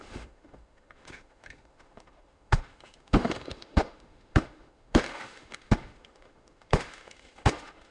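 A canoe paddle pounded down onto river shelf ice: a series of about eight sharp knocks and cracks, starting about three seconds in and coming every half-second to second, as the ice is tested and broken until it will hold a person's weight.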